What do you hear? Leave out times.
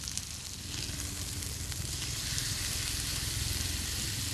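Sliced pork belly sizzling on a hot griddle pan, with garlic, onion and kimchi frying alongside.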